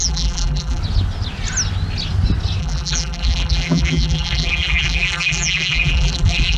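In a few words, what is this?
bird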